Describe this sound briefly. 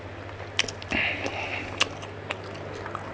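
Close-up chewing and biting of a man eating tomato rice and fried chicken with his fingers: many small crunches, clicks and mouth noises. A steady low hum sits underneath.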